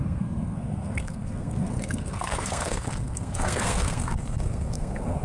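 A small hooked fish splashing at the surface as it is lifted out of the water on a pole line, with water trickling off it; the splashes come in bursts from about two and a half seconds in, with a few dull knocks around four seconds in.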